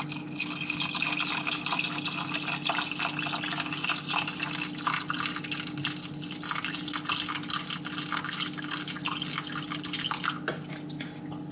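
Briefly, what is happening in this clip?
Chicken broth poured from a carton in a steady stream into a saucepan of green beans and butter, splashing faintly.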